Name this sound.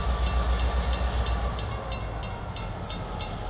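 diesel locomotive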